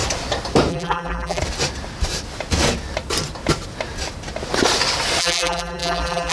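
Scattered knocks, clicks and scrapes of wood as a hand works cut-out pieces and scraps out of a freshly sawn hole in wooden siding. A louder burst of noise starts near the end.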